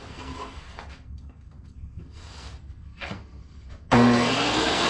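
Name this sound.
table saw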